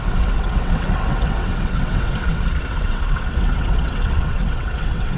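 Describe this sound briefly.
Yamaha boat motor running steadily under way, with water rushing past the hull.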